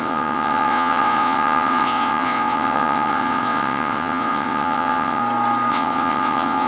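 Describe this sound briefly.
Electric meat grinder's motor running steadily with a constant whine as it grinds chunks of venison pushed down the feed tube with a plastic stomper, with a few light knocks.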